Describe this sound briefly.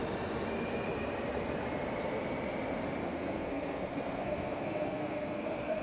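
Renfe Cercanías electric commuter train pulling out of an underground station. Its traction motors whine, rising slowly in pitch as it accelerates away into the tunnel, over a steady rumble of wheels on rail.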